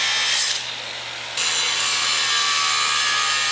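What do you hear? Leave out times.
Electric angle grinder with a cut-off disc cutting through the steel wire of shopping carts: a loud, steady whine over harsh grinding noise.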